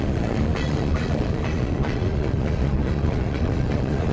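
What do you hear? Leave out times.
Covered hopper and tank cars of a long freight train rolling past at close range: a steady rumble of steel wheels on rail with clickety-clack over the joints and brief metallic squeals now and then.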